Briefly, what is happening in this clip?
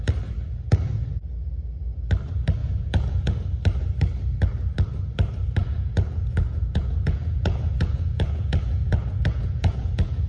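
Two basketballs dribbled hard on a hardwood gym floor.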